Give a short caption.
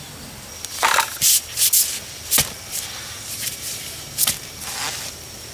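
Irregular sharp knocks and cracks, about fifteen strikes at uneven intervals, like a hand tool striking wood or ground.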